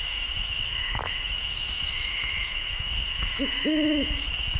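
Low hooting calls near the end, a short note then a longer one, over a steady hiss, with one sharp click about a second in.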